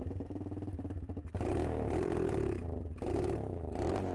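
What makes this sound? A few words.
minibike engine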